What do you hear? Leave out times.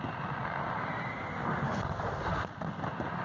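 Fireworks display: aerial shells bursting with sharp bangs at irregular intervals, over a steady background of noise.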